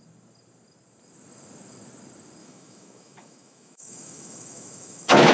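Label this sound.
rifle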